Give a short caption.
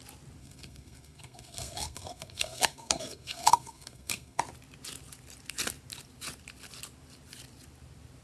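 Glossy slime squeezed out of a plastic container and stretched by hand: irregular sticky pops and clicks.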